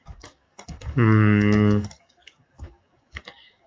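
Scattered single clicks of a computer keyboard and mouse. About a second in, a drawn-out vocal sound is held steady for about a second.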